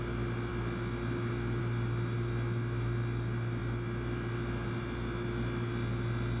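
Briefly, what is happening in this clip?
Outdoor air-conditioner condensing unit running: the compressor and condenser fan make a steady, even hum. The system is overcharged and pulling high amps while refrigerant is slowly bled off its high side.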